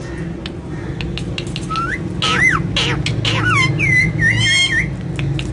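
Ringneck parakeets whistling and chirping: a string of short whistled notes that rise and fall in pitch, starting about one and a half seconds in and getting louder and busier. A steady low hum runs underneath.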